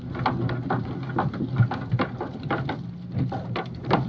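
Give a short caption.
Gill net full of mullet being hauled by hand into a small boat: many irregular knocks and slaps as floats, wet mesh and fish hit the hull and deck, over a low steady hum.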